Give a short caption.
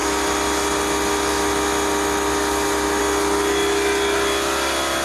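Pressure washer running steadily with a constant hum while water sprays from the wand onto the deck boards.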